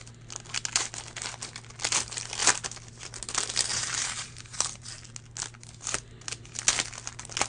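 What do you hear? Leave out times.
Foil trading-card packs crinkling as they are handled and torn open, with irregular crackles and sharp clicks, over a steady low electrical hum.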